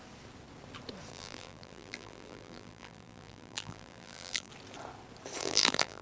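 Close-up eating sounds: quiet mouth and hand sounds with a few sharp clicks, then about five and a half seconds in a loud crunchy bite into a raw green chili, followed by smaller crunching clicks as it is chewed.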